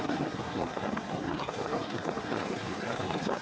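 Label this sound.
wind noise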